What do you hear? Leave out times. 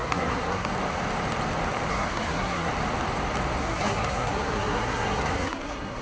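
Road traffic on rain-wet pavement: cars and SUVs driving through an intersection, a steady wash of engine and tyre noise.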